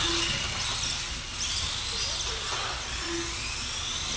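Small brushed electric motors of mini RC off-road buggies whining as they race, the pitch gliding up and down with throttle. A single knock right at the start.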